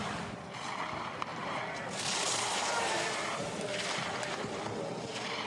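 Giant slalom skis carving and scraping through turns on hard snow: a hissing swish that swells twice in the middle.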